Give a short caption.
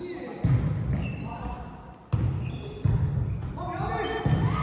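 A volleyball being struck again and again in an echoing gym hall during rallies: sharp slaps and thuds of ball on hands and floor, with players shouting and calling between hits.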